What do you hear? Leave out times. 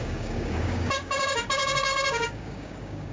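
Bus engine and road noise heard from inside the cabin, running steadily on a winding hill road.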